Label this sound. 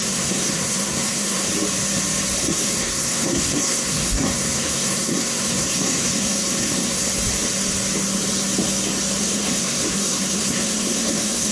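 water tap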